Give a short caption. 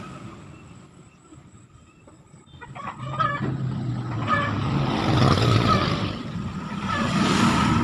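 Background of passing road traffic, engines swelling and fading several times, with a bird calling now and then.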